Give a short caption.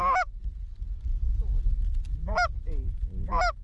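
Canada geese honking and clucking, loud and close, in uneven bunches of calls.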